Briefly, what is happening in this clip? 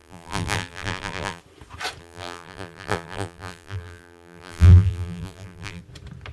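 Bosch GSB 18V-55 drill's plastic clamshell housing being taken apart with a screwdriver: a run of plastic clicks, rattles and knocks.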